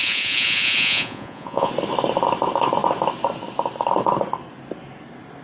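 Hookah being drawn on through its hose: a short airy hiss, then the water in the base bubbling in a rapid, irregular burble for about three seconds.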